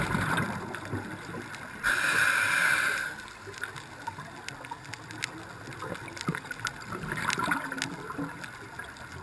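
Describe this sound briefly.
Scuba diver breathing through a regulator underwater.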